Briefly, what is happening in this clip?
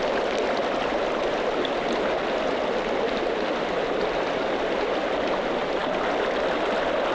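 Mountain creek water rushing steadily over rocks.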